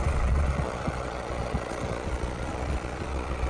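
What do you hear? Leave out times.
Farm tractor's diesel engine running as it works the ice surface of an outdoor rink.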